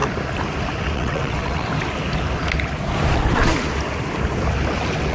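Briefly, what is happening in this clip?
Steady rush of fast river water flowing around the angler, with a low rumble underneath.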